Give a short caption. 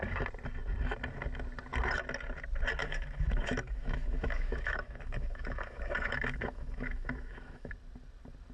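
Wind from the airflow of a paraglider in flight buffeting the action camera's microphone: a continuous low rushing rumble with irregular gusty surges.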